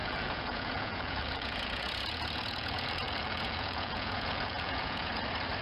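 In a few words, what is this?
tractor engine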